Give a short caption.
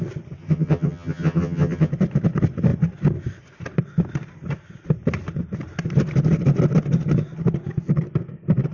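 Scraping and rubbing on the plastic washing-machine tub around the drain opening, by hand and with a hacksaw blade, cleaning old residue off the seat where the drain buffer fits.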